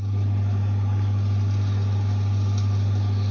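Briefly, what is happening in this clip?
Electric potter's wheel motor running with a steady low hum.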